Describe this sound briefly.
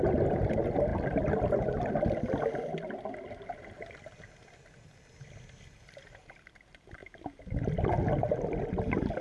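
Scuba diver's exhaled bubbles from the regulator, heard underwater as a rumbling, crackling rush.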